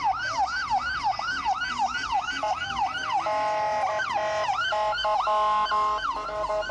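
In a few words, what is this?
siren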